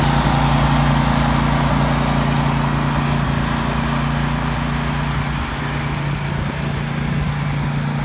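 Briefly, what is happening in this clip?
Cox Lawn Boss zero-turn ride-on mower running steadily as it mows, with a steady engine hum under the cutting noise.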